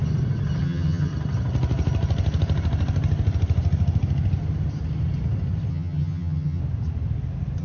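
A small engine running with a fast, even low pulse, louder in the first half and easing off later. A few light clinks come near the end.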